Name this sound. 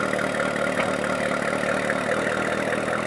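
car engine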